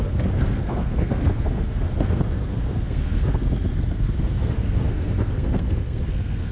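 Heavy wind buffeting on a GoPro Hero 7 Black's microphone from a bicycle moving at speed: a loud, steady, low rumble.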